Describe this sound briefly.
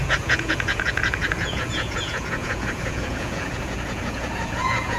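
Chow chow puppies panting after play, in rhythmic stretches.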